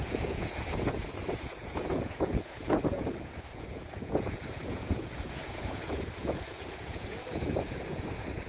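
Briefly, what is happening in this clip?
Wind buffeting the microphone outdoors: a continuous, gusting low rumble, with faint voices and small pitched sounds in the background.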